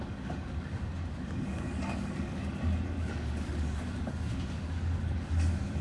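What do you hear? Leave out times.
Double-stack intermodal freight train rolling slowly past: a steady low rumble of wheels on rail with a few faint clicks, muffled through a closed car window.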